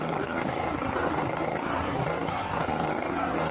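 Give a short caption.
Krisbow generator's small petrol engine, its carburettor cleaned after long storage, running.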